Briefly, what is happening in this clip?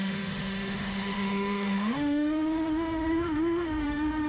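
Modified 29.5 cc Zenoah two-stroke gas engine of an RC racing boat running at high revs.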